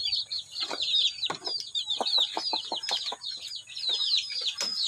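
Native chickens in a coop: chicks peeping without a break in a stream of short, high, falling notes, while a hen gives short clucks, with a quick run of them about two seconds in.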